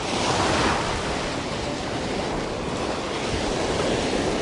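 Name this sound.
ocean waves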